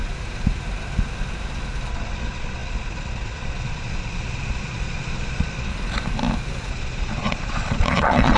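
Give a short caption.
Off-road buggy's engine running steadily as it drives a dirt trail.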